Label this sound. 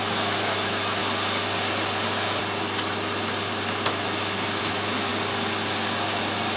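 lathe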